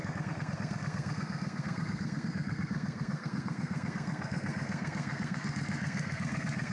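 2002 Yamaha V Star 650 Custom's 649cc carbureted V-twin idling steadily through Vance & Hines slash-cut pipes, an even low beat with no revving.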